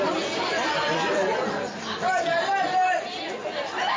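Overlapping voices of several people talking at once: chatter with no single clear speaker.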